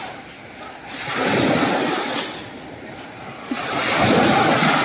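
Small waves washing up on the beach twice, each surge of surf swelling and fading over about a second and a half, the second coming about three and a half seconds in.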